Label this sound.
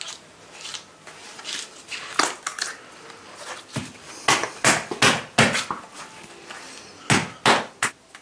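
motor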